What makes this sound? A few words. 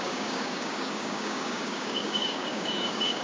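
pigeon wings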